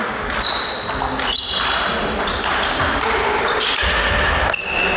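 Table tennis rally: the ball clicking sharply off bats and the table in quick succession, a hit or bounce about every half second to second.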